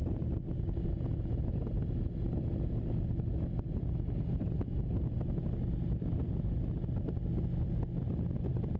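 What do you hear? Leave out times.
Cruiser motorcycle riding at steady highway speed: a constant low engine drone mixed with wind rushing over the microphone.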